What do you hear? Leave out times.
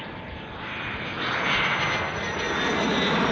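F-16 fighter jet engine passing close by with its landing gear down.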